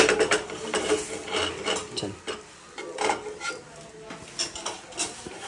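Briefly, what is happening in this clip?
Metal slotted spatula scraping and tapping against a steel frying pan as a slice of bread is pressed and turned in ghee, in irregular clicks and scrapes.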